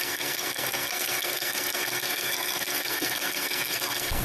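Stationary exercise bike being pedalled: a faint, fast, even ticking from the flywheel and pedal mechanism with a low hum underneath.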